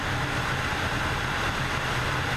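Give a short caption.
Volkswagen GTI's turbocharged 2.0 TSI engine launching hard and accelerating through the gears.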